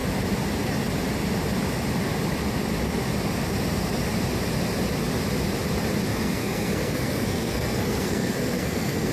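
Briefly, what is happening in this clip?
Waterfall and the rapids below it: a steady, unbroken rush of water pouring over rock ledges and churning through the pool.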